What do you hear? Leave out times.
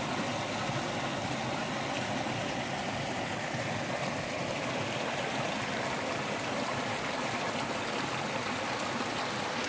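Rain-swollen water rushing steadily down a pond's overflow spillway channel, pouring out from under a culvert after heavy rain.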